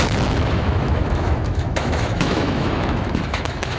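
Rocket motor firing with a loud, continuous low rumble. A sharp bang comes just after the start and another about two seconds in, with a run of crackling pops near the end.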